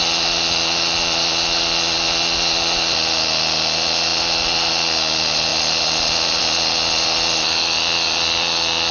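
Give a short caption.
Needle scaler hammering paint off a cast-iron lathe tailstock.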